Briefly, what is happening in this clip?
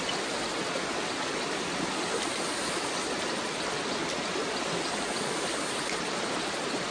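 River water rushing and burbling steadily over stones, an even, unbroken flow.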